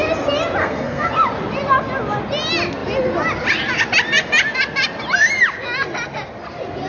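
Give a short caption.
Young children's high, excited voices and squeals over the steady hubbub of a crowd.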